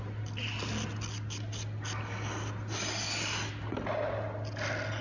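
A glazed ceramic tile rubbing and scraping on a work table as it is turned around by hand, with a couple of light knocks, one just after the start and one about three and a half seconds in, over a steady low hum.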